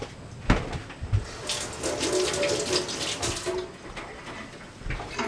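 Kitchen tap running into a sink for about two seconds while a spoon is rinsed under it, after a knock or two.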